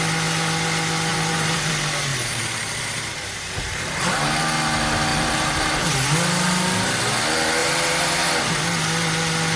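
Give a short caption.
Formula 1 car's V6 turbo-hybrid engine droning steadily on the pit-lane speed limiter.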